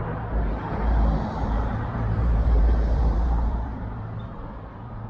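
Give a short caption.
A road vehicle passing close by.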